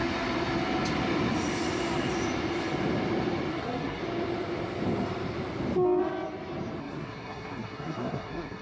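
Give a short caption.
Two Aurizon narrow-gauge diesel-electric locomotives, 4039 and 2817, running light past, their engines and wheels on the rails making a steady sound throughout.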